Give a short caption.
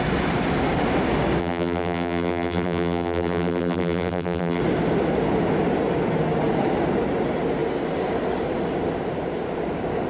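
New York City Subway train running through the station, a loud steady rumble of steel wheels on rail.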